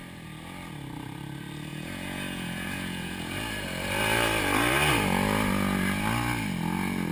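Mini dirt bike engine revving hard as it climbs the hill, its pitch rising and falling with the throttle. It grows louder as the bike approaches, peaks about four and a half seconds in as it passes close by, then eases slightly.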